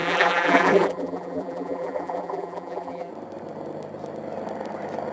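A loud burst of rushing noise cuts off abruptly about half a second in. It gives way to the steady drone of a helicopter's engine and rotor.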